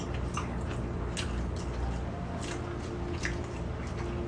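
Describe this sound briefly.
Wet mouth sounds of people eating braised spicy monkfish: chewing and lip smacks as scattered short clicks throughout, over a steady low hum.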